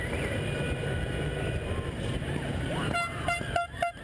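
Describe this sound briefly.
Several vehicle horns honking over traffic noise.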